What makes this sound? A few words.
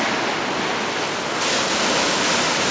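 surf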